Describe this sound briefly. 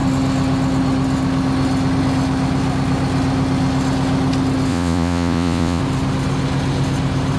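Six-cylinder turbo diesel engine of a 1977 John Deere 690B excavator running.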